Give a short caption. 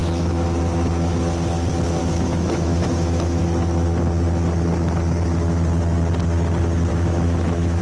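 Airboat's engine and propeller running at a steady, loud cruising drone as the boat crosses open water.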